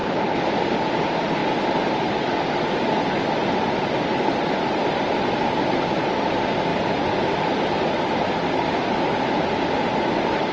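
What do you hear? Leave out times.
The Mastallone, an Alpine mountain river, flowing: a steady, even rush of water with no breaks or changes.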